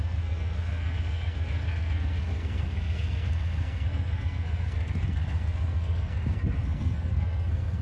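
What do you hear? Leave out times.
Norfolk Southern freight train rolling by with a loud, steady low rumble.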